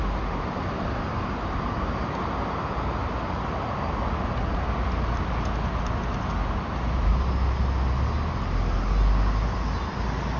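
Steady hum of road traffic from a nearby street intersection, with a low rumble that swells about two-thirds of the way through as a vehicle passes.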